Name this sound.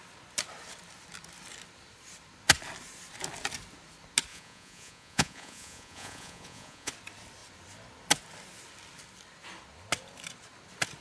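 hoe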